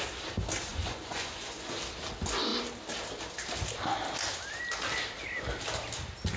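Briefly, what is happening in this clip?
Footsteps of a person walking on a stone floor strewn with leaves and grit, in irregular steps.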